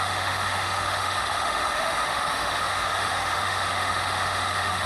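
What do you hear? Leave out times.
Electric heat gun running steadily, its fan blowing hot air.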